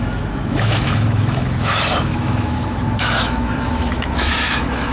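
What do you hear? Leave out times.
Boat motor humming steadily.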